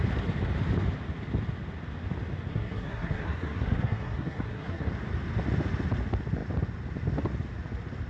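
Road noise of a moving car, with wind buffeting the microphone in loud, uneven gusts.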